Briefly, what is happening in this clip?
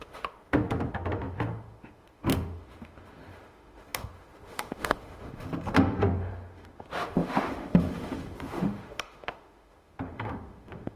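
Hand work on PEX water lines at a plastic manifold: knocks, clicks and rustling as the pipes are pushed into their fittings and a ratcheting PEX crimp tool is closed on the stainless crimp rings.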